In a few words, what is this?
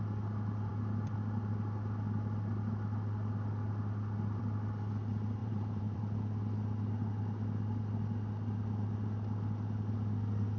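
machine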